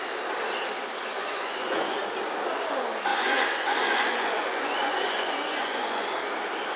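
1/10-scale RC racing trucks running laps on a dirt oval, their motors whining in pitches that rise and fall as they accelerate and slow, over a steady hiss of tyres on dirt.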